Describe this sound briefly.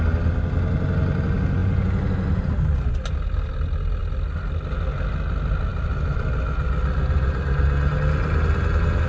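1995 Ford F-350's 7.3L Powerstroke turbo-diesel V8 running under way, heard from inside the cab, its engine note rising and falling several times as the truck is driven and shifted through the manual gearbox.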